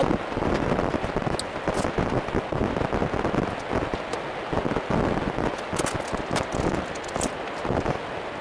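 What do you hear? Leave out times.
Irregular handling noise: scattered clicks, knocks and rustling as an electric unicycle and its packaging are handled.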